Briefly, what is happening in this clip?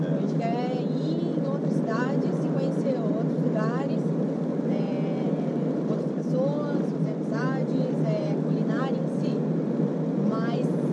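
Steady engine and road noise inside the cabin of a moving VW Kombi camper van, heard under people talking.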